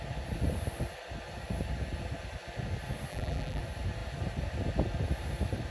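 Red tabby cat purring close up while its cheek and head are scratched: a low, pulsing rumble with a faint hiss returning every two seconds or so.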